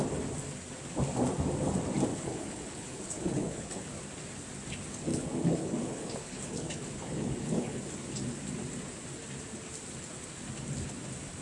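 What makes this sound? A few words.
thunderstorm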